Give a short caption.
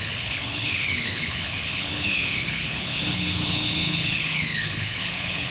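Chainsaw running under load while cutting a tree.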